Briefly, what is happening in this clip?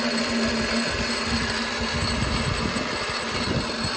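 Boxford Model A bench-top lathe running under power, a steady mechanical whir of its electric motor and geared headstock.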